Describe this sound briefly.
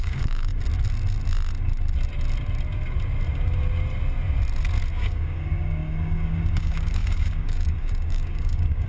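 Mazda Miata's four-cylinder engine running while driving, its pitch rising and falling several times as it revs through the gears, over a heavy steady low rumble of wind and road noise.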